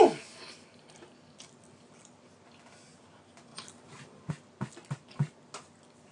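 A short, loud high-pitched call that rises and falls in pitch, then quiet chewing with four soft low knocks near the end.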